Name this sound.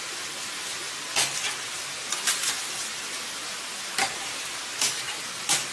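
digging tool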